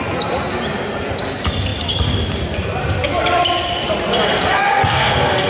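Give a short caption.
Basketball being dribbled on a hardwood court, with repeated short bounces echoing in a large arena, mixed with scattered shouts and chatter from players and spectators.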